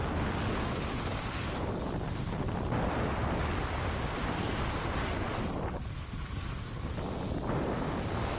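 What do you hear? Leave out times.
Wind buffeting the microphone of a skier's camera during a downhill run, mixed with the hiss of skis on hard-packed snow.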